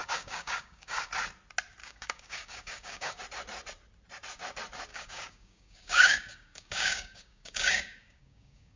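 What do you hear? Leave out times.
Fine-toothed hand saw cutting through a small piece of softwood in quick, even back-and-forth strokes, in spells with short pauses.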